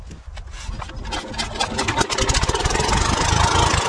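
Single-cylinder 8 hp diesel pumpset engine starting: separate firing knocks come faster about a second in, and the engine picks up speed into a steady run that grows louder over the next two seconds.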